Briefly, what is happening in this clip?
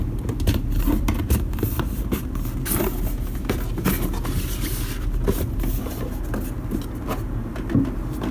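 Hands handling a corrugated cardboard mailer box: the box scrapes and taps on a wooden table and its cardboard flaps are folded open, with scattered sharp clicks over a low steady hum.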